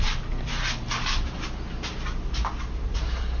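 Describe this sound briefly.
Handheld camera being carried on foot: a low handling rumble with irregular soft footsteps and scuffs.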